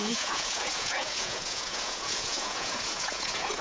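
Steady rushing of creek water, with a few faint scattered ticks.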